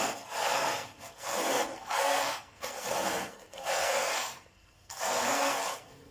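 Hand scrub brush rubbing back and forth over a foam-covered metal-mesh range hood grease filter, about two strokes a second. The strokes pause briefly near the end before one last, longer stroke.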